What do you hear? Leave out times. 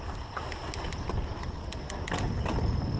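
Mountain bike rolling along a dirt singletrack.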